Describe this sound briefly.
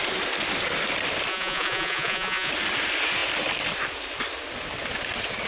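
Outdoor noise: a steady rushing hiss with many irregular clicks and crackles.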